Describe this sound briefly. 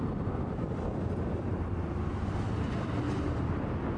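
Steady, loud vehicle noise: a dense rumble of engines and road traffic that carries on without a break.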